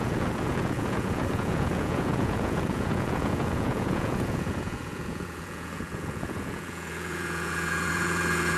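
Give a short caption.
Kubota V1505 four-cylinder diesel engine running steadily.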